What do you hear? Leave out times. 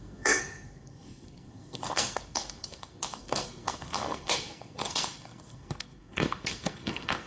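Plastic food containers and packaging being handled: an irregular run of sharp clicks, taps and crackles, with the plastic lid coming off a cream cheese tub.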